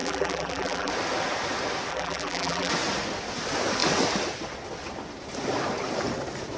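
Small waves lapping and washing onto the shore in an even hiss that swells and eases as the waves come in.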